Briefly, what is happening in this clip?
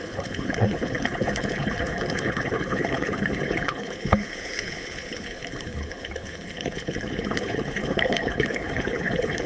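Underwater ambience heard through a camera's waterproof housing: a muffled, rushing water noise that swells and fades, with a few sharp clicks.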